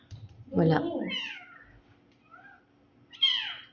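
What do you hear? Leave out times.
A cat meowing repeatedly: several short meows, each sliding down in pitch.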